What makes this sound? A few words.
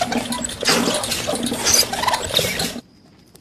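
hamster wheel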